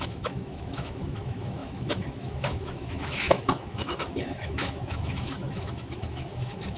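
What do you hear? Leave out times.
Hand wiping and rubbing dust off the surface of a dried concrete weight plate, a run of short, irregular scraping strokes.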